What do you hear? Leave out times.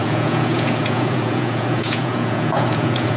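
Kitchen handling sounds: scattered sharp knocks and clinks of utensils and dishes over a steady low hum.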